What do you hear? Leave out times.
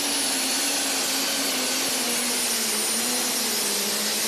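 Turbocharged super stock diesel pulling tractor making a full pull under the sled's load.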